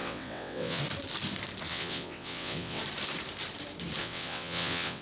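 Packaging crinkling and rustling in irregular bursts as gaming chair parts are handled and lifted out of their box.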